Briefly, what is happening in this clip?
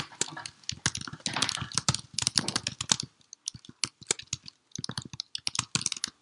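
Computer keyboard typing.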